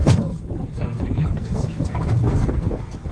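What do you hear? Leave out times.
Steady wind noise buffeting the microphone aboard a small open fishing boat at sea, a continuous low rumble, with faint voices now and then.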